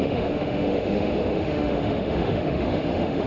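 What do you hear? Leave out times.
Small moped engines running under way on a dirt track, heard from the handlebar of one of the mopeds, the engine pitch rising and falling several times with the throttle.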